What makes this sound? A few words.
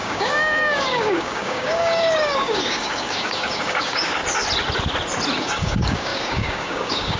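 puppy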